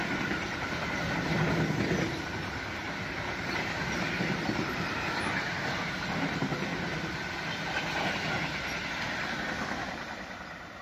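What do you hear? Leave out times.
A long freight train of covered sliding-wall box wagons, hauled by an electric locomotive, passes close by at speed.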